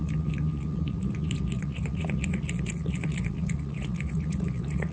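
A cat eating wet cat food from a plate, licking and chewing: faint, quick, irregular wet clicks, several a second, over a low steady hum.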